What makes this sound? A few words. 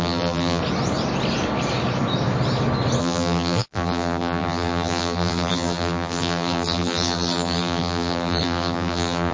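crow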